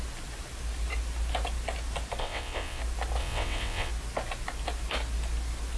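Typing a password on a computer keyboard: a quick, uneven run of key clicks lasting about four seconds, ending with one sharper, louder click.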